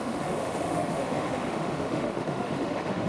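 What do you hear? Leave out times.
Gauge 1 model train of a steam-outline locomotive and red and cream coaches running on the track, its wheels rumbling and clattering on the rails.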